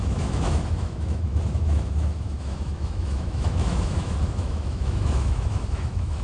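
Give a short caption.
KTM-19 tram heard from inside the passenger car while it runs between stops: a steady, loud low rumble of the running gear on the rails, with a few louder swells now and then.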